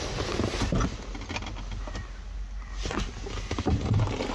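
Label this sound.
handling noise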